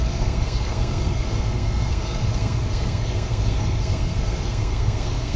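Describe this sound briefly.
A Presa Canario dog chewing raw chicken, with small irregular crunches and clicks of bone and teeth scattered throughout, over a steady low hum.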